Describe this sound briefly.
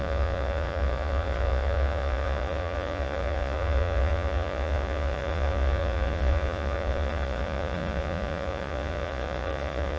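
BGA rework station running while it reflows a laptop GPU's solder balls: a steady blower rush with a steady mid-pitched hum, over an uneven low rumble.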